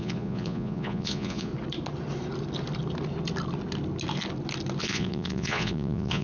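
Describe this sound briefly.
Cooked crawfish shells cracking and snapping in many sharp clicks as they are peeled by hand, mixed with close chewing and biting. A steady low hum runs underneath.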